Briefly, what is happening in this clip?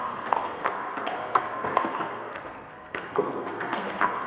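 Table tennis multiball drill: a fast, steady stream of celluloid-type plastic balls clicking off the table and the bats as one ball after another is fed and returned.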